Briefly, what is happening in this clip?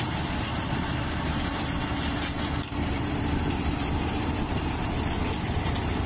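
ICM combine harvester's diesel engine and threshing machinery running steadily while it cuts wheat, slowly growing louder as it drives close past.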